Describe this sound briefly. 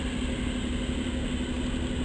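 Diesel locomotive engine idling with a steady, unchanging hum and low rumble.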